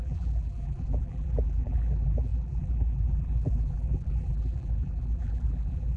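Steady low rumble with a few faint light clicks over it.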